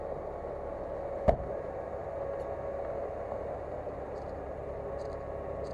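A vehicle engine running steadily, with one sharp knock about a second in.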